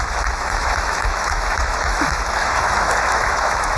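Audience applauding in a hall, with distinct close claps about four a second during the first two seconds.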